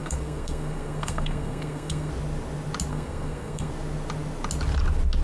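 Computer mouse clicking irregularly, a dozen or so sharp clicks, over a faint steady low hum.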